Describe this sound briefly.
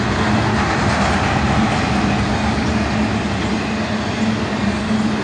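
Intermodal freight train's double-stack container cars and trailer flatcars rolling past at speed: a steady, unbroken rumble and rush of steel wheels on the rails.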